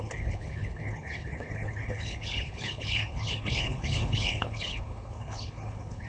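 Domestic ducklings peeping, a rapid string of short high-pitched peeps that is busiest in the middle, over a steady low hum.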